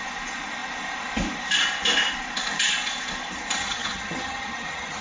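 Workshop handling noise: a dull thump, then several short sharp clacks and taps of tools or parts being knocked and set down.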